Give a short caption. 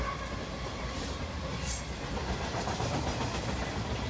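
CSX freight train passing.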